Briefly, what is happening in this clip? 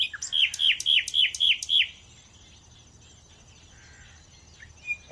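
Birds chirping in about six short bursts of rapid repeated notes, with quiet gaps between them.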